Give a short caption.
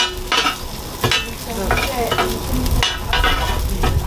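Cooking sounds: food frying in oil, with frequent sharp clicks and knocks of utensils against pans and dishes at an irregular pace, over a steady low rumble.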